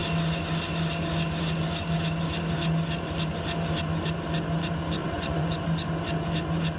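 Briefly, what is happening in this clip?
Harrison lathe running while a carbide tool faces the edge of a cylinder-cover casting.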